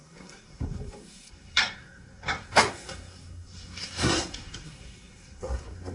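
Scattered metal clunks and knocks, several seconds apart, as an engine hanging from an engine hoist is lowered and set into the car's engine bay. A low steady hum comes in near the end.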